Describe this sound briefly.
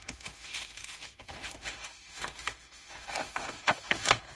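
Paper pages being cut and torn out of a hardback book and handled, with rustling and crisp crackles.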